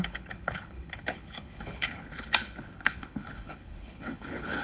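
Small, irregular plastic clicks and taps from a pink plastic toy pet-hotel cabinet being handled by fingers at its little front compartments, with a handful of sharper clicks among fainter ones.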